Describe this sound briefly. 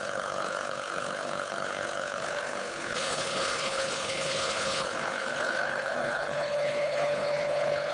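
Kärcher K4.98 pressure washer's motor and pump running with a steady hum and whine, not shutting off because its pressure stop function has been disabled.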